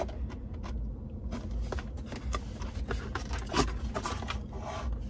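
A cardboard box being opened and handled: scattered short clicks and scrapes of the flaps and the packaging inside, over a low steady rumble.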